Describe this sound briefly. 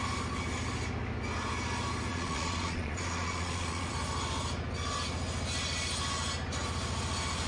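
Circular sawmill machine running steadily without cutting: an even mechanical drone, with a few faint clicks.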